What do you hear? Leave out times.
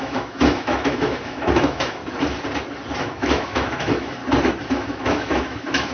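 Front-loading washing machine drum turning a wet load of mixed laundry, with the clothes and water sloshing and flopping in a dense, uneven patter.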